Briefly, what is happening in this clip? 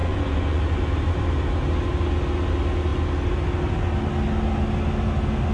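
1957 Chevrolet Bel Air's 383 cubic-inch stroker V8 with dual exhaust pulling steadily at cruising speed, a deep exhaust note with road and wind noise, heard from inside the car. The engine note holds mostly steady, shifting slightly a few times.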